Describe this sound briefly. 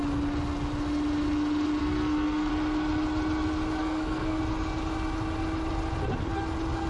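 Hybrid-converted Honda Dream motorbike accelerating: a whine rising steadily in pitch as the bike gathers speed, over wind rushing past the microphone.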